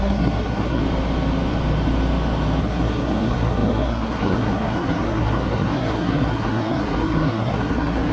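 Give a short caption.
Steady mechanical drone with a hum of several tones.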